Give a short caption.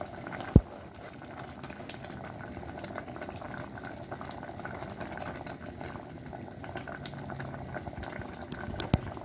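Red lentil and quinoa soup bubbling steadily at a simmer in a metal pot, with about five sharp knocks of a wooden spoon against the pot.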